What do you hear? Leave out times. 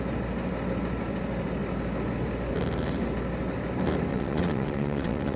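Steady drone of idling diesel trucks and trailer refrigeration units.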